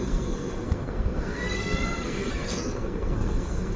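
A single short animal cry, rising and then falling in pitch, about halfway through, over a low steady background hum.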